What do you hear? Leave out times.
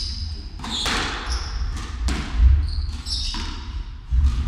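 A squash rally.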